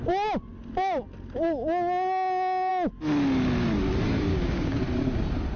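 BMW S1000RR inline-four engine revved in three quick blips, each rising and falling in pitch, then held high for about a second before cutting off about two and a half seconds in. After that comes a steady low running sound of the bike on the move, with wind noise.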